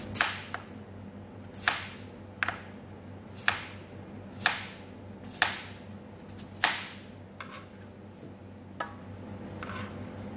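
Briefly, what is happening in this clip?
Kitchen knife chopping a sweet potato on a plastic cutting board.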